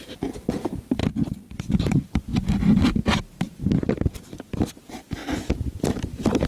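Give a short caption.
Handling noise right at the microphone.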